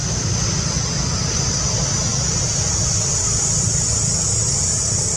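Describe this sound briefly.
Steady tropical forest ambience: a constant high-pitched insect drone over a low, even rumble.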